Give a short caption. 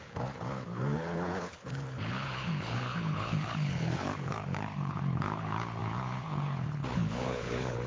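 Enduro dirt-bike engines revving hard as bikes come past one after another, the pitch climbing and falling constantly with the throttle.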